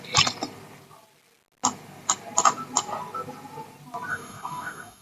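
A handful of faint, scattered clicks from a computer keyboard and mouse, against near silence.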